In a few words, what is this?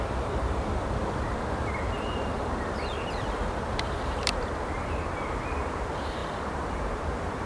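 ambience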